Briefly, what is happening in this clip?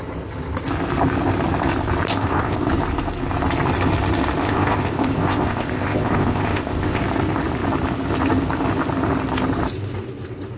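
A pot of water boiling hard on the stove, bubbling and crackling steadily.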